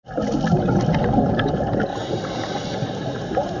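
Water running in a steady rush with some gurgling.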